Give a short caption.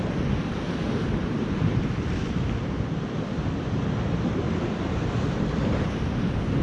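Sea surf breaking and washing against a rocky shore, a steady rushing with slow swells, with wind buffeting the microphone.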